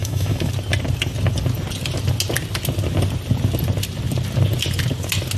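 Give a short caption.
Burning logs in a wood fire crackling, with frequent small snaps over a low steady rumble.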